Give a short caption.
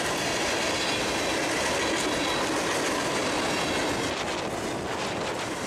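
CSX freight train of empty trash-container flatcars passing close by, led by a GE ES40DC locomotive.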